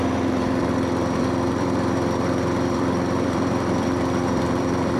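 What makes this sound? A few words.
lawn mower engine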